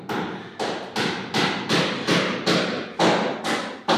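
A rapid run of hard knocks, about two to three a second, each dying away quickly.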